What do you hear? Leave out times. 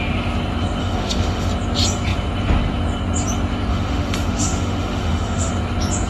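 Small birds chirping in short, high, rapidly repeated notes over a steady low hum.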